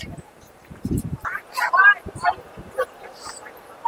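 Voices of passers-by talking nearby in short, scattered snatches, with two brief low thumps, one near the start and one about a second in.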